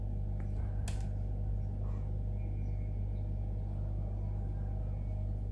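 A steady low background hum, with a small sharp click a little over half a second in as the wiring and its connectors are handled.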